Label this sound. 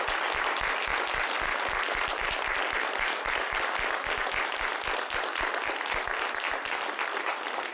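applause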